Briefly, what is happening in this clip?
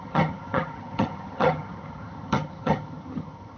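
Cleaver chopping grilled meat on a round wooden chopping block.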